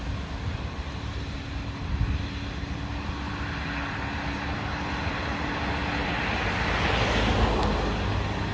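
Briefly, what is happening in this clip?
Two tractors' engines running under load as they pull ploughs through the field, a steady drone growing gradually louder as they approach. Gusts of wind on the microphone come and go several times.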